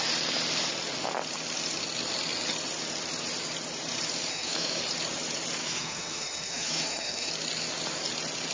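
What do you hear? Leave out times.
A small red toy ladybug running across a tiled floor, its tiny motor giving a steady high-pitched whine.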